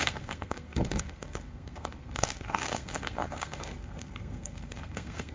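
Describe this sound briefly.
Small plastic seasoning sachet crinkling as it is handled and snipped open with kitchen scissors: quiet, scattered crinkles and clicks.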